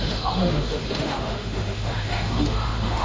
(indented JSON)
{
  "title": "berlin, lohmühle wagenburg - sunday evening ambience",
  "date": "2010-06-27 19:50:00",
  "description": "informal living space, people reside in waggons close to the canal. summer sunday evening ambience. (binaural recording, use headphones)",
  "latitude": "52.49",
  "longitude": "13.44",
  "altitude": "32",
  "timezone": "Europe/Berlin"
}